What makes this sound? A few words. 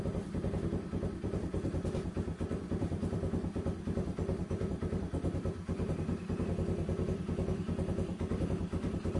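ATV engine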